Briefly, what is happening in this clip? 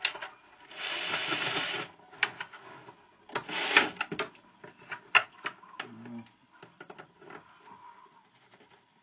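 Cordless drill-driver running in short bursts, driving a screw into the side of a wooden Warré hive box.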